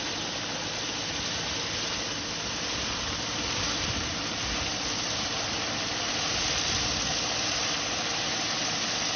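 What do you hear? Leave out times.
John Deere 6430 tractor running with a Collard pneumatic leaf remover blowing air into the vine canopy: a loud, steady rushing noise over the engine.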